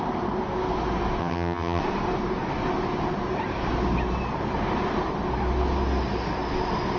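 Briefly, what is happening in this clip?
Great Western Railway bi-mode Intercity Express Train passing close by, running on its diesel engines on the unelectrified line.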